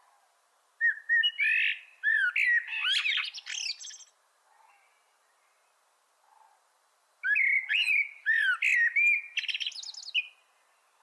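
Northern mockingbird singing: two bouts of quick, varied phrases, each about three seconds long, separated by a pause of about three seconds.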